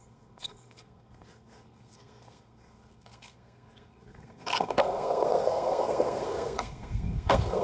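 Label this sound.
skateboard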